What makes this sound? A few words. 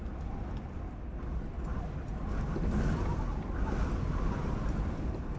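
wind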